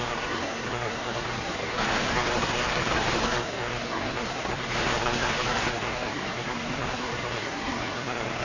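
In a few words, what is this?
tape static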